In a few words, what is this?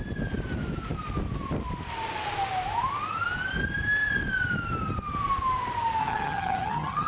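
siren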